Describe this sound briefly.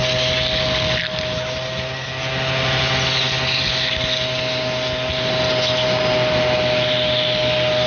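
Vacuum cleaner running steadily, its motor whining at one constant pitch.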